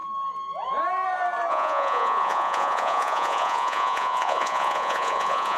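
Audience screaming and cheering, breaking out suddenly and then holding, with many long, high-pitched shrieks and whoops overlapping.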